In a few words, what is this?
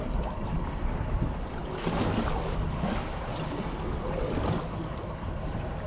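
wind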